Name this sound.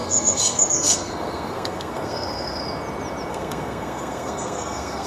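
songbird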